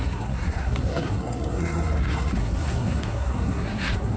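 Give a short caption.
Wind rumbling on the microphone over shallow water lapping at a rocky shoreline.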